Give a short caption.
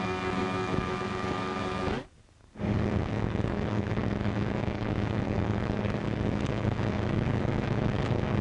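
A steady mechanical drone with a constant hum, as of engines running on an airfield, on an old optical film soundtrack.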